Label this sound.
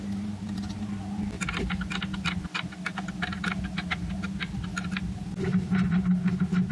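metal parts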